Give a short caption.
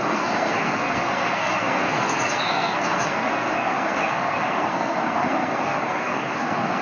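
Steam train running on the line at a distance, a steady even rumble of noise, with a few short bird chirps at intervals.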